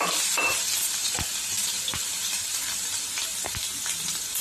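Crushed garlic frying in hot oil in a kadai, a steady sizzle that dies down gradually, with a few sharp taps and clinks.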